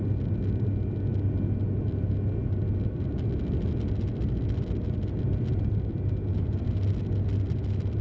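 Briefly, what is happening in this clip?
Sukhoi Superjet 100's PowerJet SaM146 turbofan engines running at taxi power, heard from inside the cabin over the wing.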